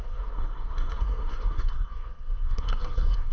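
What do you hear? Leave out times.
Wind buffeting and road rumble on a chest-mounted action camera's microphone while riding an electric scooter, steady and loud.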